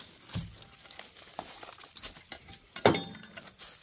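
Rustling and scattered small clicks and clinks of someone moving through dry brush and over junk, with a louder sharp knock about three seconds in.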